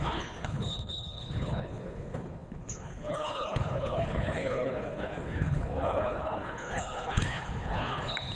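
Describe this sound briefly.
Echoing gymnasium sound: voices of players and onlookers talking and calling, with balls bouncing and slapping on the hardwood floor throughout. A short high-pitched tone sounds several times.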